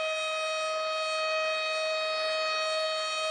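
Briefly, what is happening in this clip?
Outdoor tornado warning siren sounding one long steady wail, the tornado warning signal.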